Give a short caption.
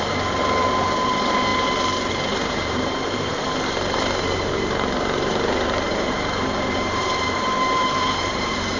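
Cargo helicopter hovering with an underslung load: steady, loud rotor and turbine noise with a constant high-pitched whine that grows slightly stronger and weaker.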